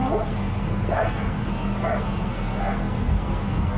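Australian Shepherd puppy whimpering and yipping: a rising whine at the start, then four short yips, over a steady low hum.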